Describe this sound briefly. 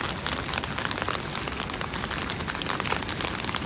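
Heavy rain pattering steadily on an umbrella overhead, a dense run of fine drop hits over a low rumble.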